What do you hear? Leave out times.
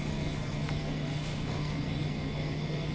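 Steady low hum with hiss: room tone.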